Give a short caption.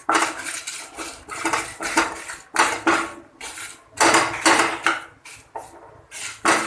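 Wooden spatula scraping and knocking against a non-stick kadai as dried red chillies are stirred in hot oil: a quick, uneven run of scrapes and taps.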